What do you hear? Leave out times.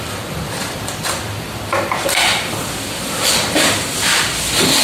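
Scattered handling noises at a workbench.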